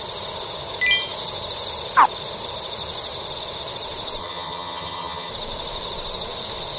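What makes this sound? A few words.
insects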